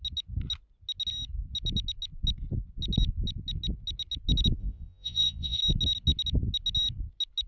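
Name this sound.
pinpointer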